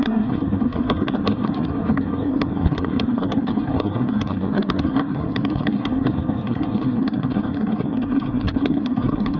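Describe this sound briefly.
Steady wind rush and road noise from riding a road bicycle, with many small clicks and rattles throughout.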